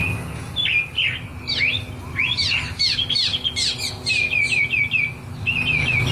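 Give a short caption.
Small birds chirping in short, quickly repeated notes, over a low steady rumble of background ambience.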